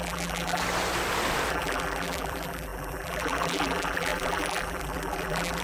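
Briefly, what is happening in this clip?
A steady 1 kHz test-tone beep.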